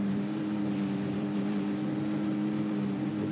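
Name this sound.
outboard motor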